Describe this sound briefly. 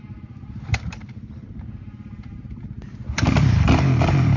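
Motocross dirt bike being kick-started.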